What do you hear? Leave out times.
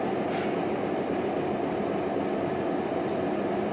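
Automatic concrete feeding machine for pile moulds running: a loud, steady, heavy mechanical rumble with a few faint clicks.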